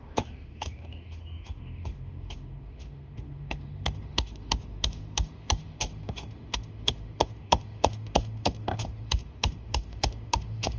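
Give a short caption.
Wooden pestle pounding garlic cloves in a wooden mortar.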